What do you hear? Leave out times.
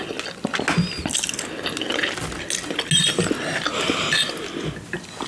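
Close-miked eating sounds of instant noodles.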